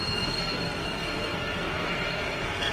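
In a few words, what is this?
freight train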